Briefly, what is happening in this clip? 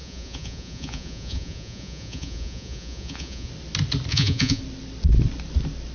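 Computer keyboard keystrokes: a few scattered faint clicks.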